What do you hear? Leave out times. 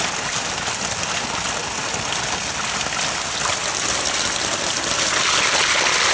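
Strong jet of water gushing steadily from a pipe outlet into a concrete tank.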